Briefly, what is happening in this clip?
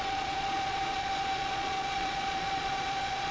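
Aircraft engines heard from inside the cabin while taxiing.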